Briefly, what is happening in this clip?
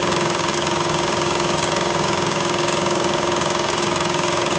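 Steady, unchanging mechanical whirr with a steady hum: the running noise of the film-transfer equipment, not the trains on screen, since regular 8mm film carries no sound.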